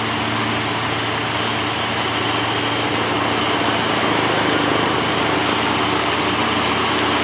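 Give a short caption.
Hino 500 truck's diesel engine labouring up a wet, slippery hill at steady revs, its note holding level and growing louder as the truck nears.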